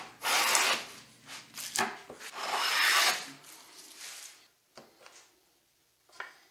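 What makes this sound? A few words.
hand plane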